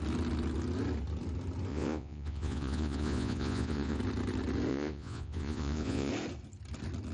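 Jet sprint boat's race engine being revved on a warm-up run, climbing in three long pulls, each dropping off briefly before the next.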